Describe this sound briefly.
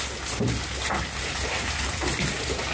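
A heap of freshly landed small fish (sardines) in a boat's hold, many of them flapping against each other with a steady wet rustle as a scoop net is emptied onto them.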